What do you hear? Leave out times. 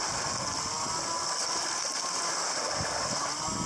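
Spinning reel's drag giving out line in a wavering, ratcheting whine as a hooked grouper pulls the bent rod, over the boat's engine and the rush of water.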